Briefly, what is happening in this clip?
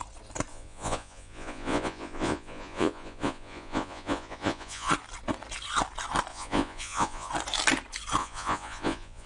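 Thin shells of balloon ice being bitten and crunched in the mouth.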